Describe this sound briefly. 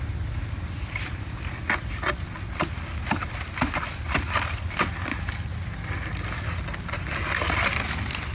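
Clay soil being dug and worked for wrapping a fish.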